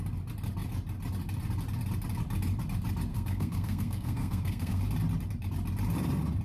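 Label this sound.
car exhaust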